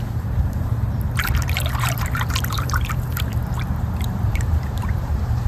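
Shallow creek water trickling and splashing over stones, busiest from about one to three seconds in, over a steady low rumble.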